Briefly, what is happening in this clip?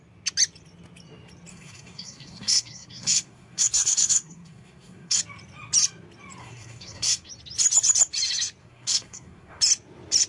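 Caged male sunbird (sogon) singing.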